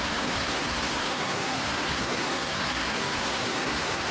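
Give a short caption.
Twin Falls, a tall two-cascade waterfall, rushing steadily: an even, unbroken hiss of falling water, more bright than deep.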